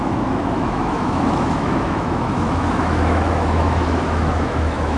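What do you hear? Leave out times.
Steady wash of waves at a rocky shoreline with wind rumbling on the microphone.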